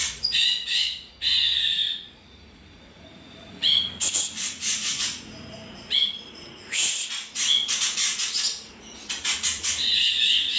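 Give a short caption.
White-rumped shama (murai batu) and greater green leafbird (cucak ijo) giving kretekan: harsh, rapid rattling chatter in short repeated bursts, the agitated call used to provoke other songbirds into answering.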